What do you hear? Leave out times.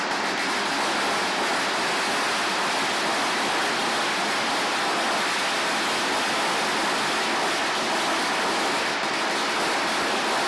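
A long string of firecrackers, a 20,000-cracker series, going off loudly in a dense, unbroken crackle of rapid bangs.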